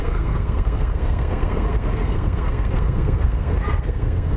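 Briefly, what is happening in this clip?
Loud, steady rumble of a moving vehicle with wind on the microphone.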